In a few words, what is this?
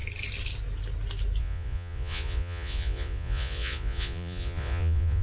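slime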